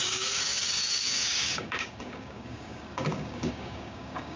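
Vessel cordless ball-grip screwdriver motor running under load as it turns a long screw in raw pine, a steady hiss with a whine that rises in pitch, stopping about two seconds in with a click. A few light knocks follow as the driver is set down on the board.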